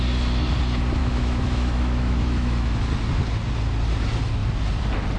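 A 20 hp outboard motor running steadily with the boat under way, with wind noise on the microphone.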